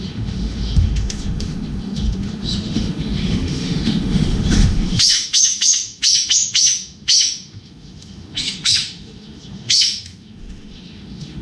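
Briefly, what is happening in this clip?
Brown-eared bulbuls calling.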